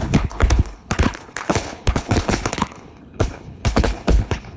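A 200-shot consumer fireworks cake firing: a rapid string of sharp bangs, about three a second, beginning just after the start with a brief lull midway.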